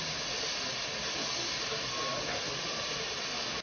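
Steady hiss of steam escaping from a standing steam roller's boiler, cut off suddenly near the end.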